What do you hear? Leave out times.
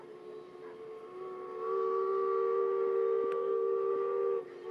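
Steam whistle of LMS Black Five 4-6-0 locomotive 45407 'The Lancashire Fusilier' sounding a long, steady chord-like blast.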